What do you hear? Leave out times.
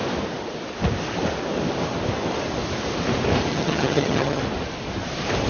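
Wind buffeting the microphone.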